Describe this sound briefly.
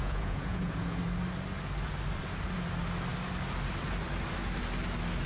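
A short-wheelbase 4x4 SUV's engine running as it drives through a deep muddy puddle, its tyres churning and splashing the water.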